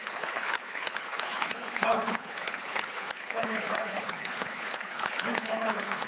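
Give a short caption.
Concert hall audience applauding steadily, a dense patter of clapping, with short voices from people in the crowd heard over it now and then.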